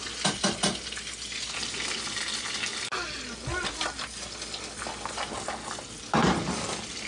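T-bone steak sizzling steadily in a frying pan on a gas burner. A few sharp clicks about half a second in, and a louder knock later on as the pan is handled.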